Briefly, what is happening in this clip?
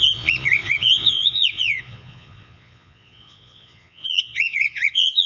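Oriental magpie-robin singing loudly and energetically in repeated whistled phrases.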